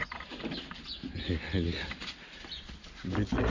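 A man's voice speaking in two short phrases, with a quieter outdoor background between them.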